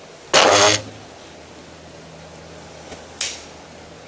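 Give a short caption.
A bow being shot at a deer.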